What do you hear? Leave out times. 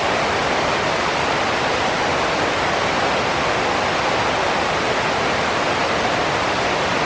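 Rocky stream rushing over small cascades: a steady, even rush of white water.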